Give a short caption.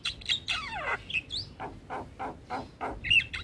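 Javan myna singing hard.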